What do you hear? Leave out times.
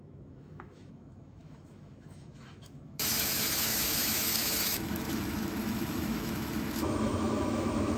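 Kitchen handling sounds: scattered clicks, knocks and rustles as food and packaging are handled, such as frozen mixed vegetables being tipped into a bowl.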